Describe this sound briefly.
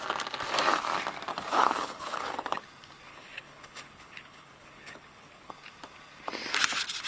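Footsteps crunching in cold, dry snow: uneven bunches of crunches with quieter pauses between them.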